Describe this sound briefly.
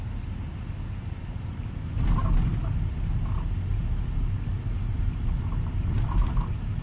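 Car cabin noise while driving: a steady low rumble of engine and tyres on the road.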